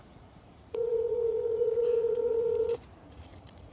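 Telephone ringback tone from a mobile phone on speaker, as an outgoing call rings: one steady beep lasting about two seconds, starting about a second in and cutting off cleanly.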